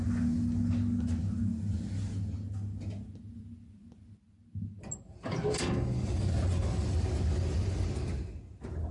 Sound effects > Other mechanisms, engines, machines
Ascending elevator, and elevator´s door opening. Can be used for any type of gate opening or something creative.
opening, door, elevator